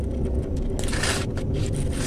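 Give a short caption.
Aluminium foil crinkling and crackling in short, scattered clicks as a whole tilapia is handled and stuffed on it, over a steady low hum.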